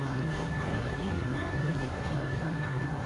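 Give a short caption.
Steady low machine hum with a faint constant high whine above it, unchanging throughout.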